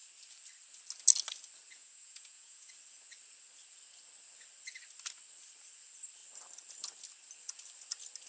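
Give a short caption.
Hand tools working on an engine: scattered metal clicks and clinks of sockets, a ratchet and spanners, with two sharp louder knocks and a few short scraping sounds.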